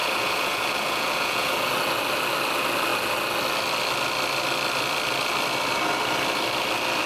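Refrigerant recovery machine running steadily, its compressor pulling refrigerant out of an air conditioner and pushing it into a recovery tank.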